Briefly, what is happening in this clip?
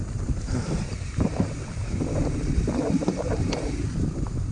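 Wind rumbling on an action-camera microphone as a mountain bike rides singletrack, with a constant clatter of short knocks and rattles from the bike going over the rough dirt trail.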